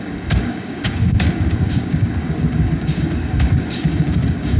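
Scattered clicks of a computer mouse and keyboard, about half a dozen, over a low, steady background rumble.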